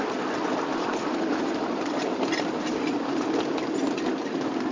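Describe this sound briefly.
Ride-on miniature railway train running steadily, heard from aboard: continuous wheel-on-rail running noise with a steady low hum and a few scattered clicks from the track.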